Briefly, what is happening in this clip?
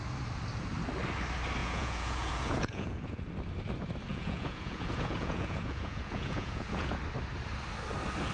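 Heavy trucks running past on a highway, with a constant low engine rumble and tyre noise.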